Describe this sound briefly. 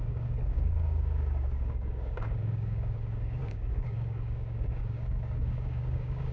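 Honda Transalp 750's parallel-twin engine running steadily while being ridden, its note stepping up and down a few times as the throttle changes.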